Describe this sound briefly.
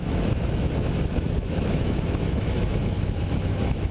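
Motorcycle engine running at road speed.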